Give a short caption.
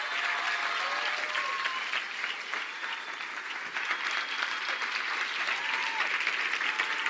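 A crowd applauding and cheering, with scattered voices calling out.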